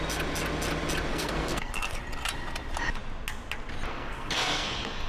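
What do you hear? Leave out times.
Hand tools on the turbochargers of a twin-turbo V8: a ratcheting wrench clicking and metal fittings clinking.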